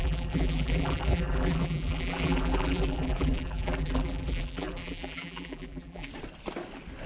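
Mountain bike descending at speed: wind buffeting the microphone and tyre rumble. About two-thirds of the way through it drops to quieter rolling, with scattered clicks and rattles from the bike on the trail.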